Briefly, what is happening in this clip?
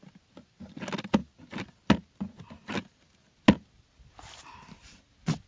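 Hands handling a cardboard box and its bamboo-stick grid: scattered faint taps and clicks, about eight in all, with a few short stretches of cardboard rustling.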